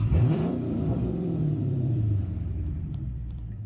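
A 2006 Chrysler 300 SRT8's 6.1-litre Hemi V8 is blipped once from idle: the revs climb quickly in the first half-second, then fall back to a steady idle over the next two to three seconds.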